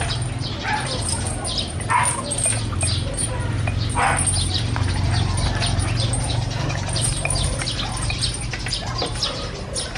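Small birds chirping again and again over a steady low hum, with a couple of louder short sounds about two and four seconds in.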